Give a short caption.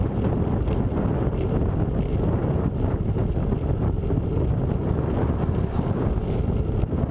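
Wind buffeting the microphone of a handlebar-mounted camera on a moving bicycle: a steady low rumble.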